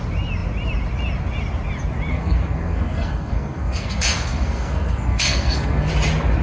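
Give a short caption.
Birds calling: a quick run of short rising-and-falling chirps.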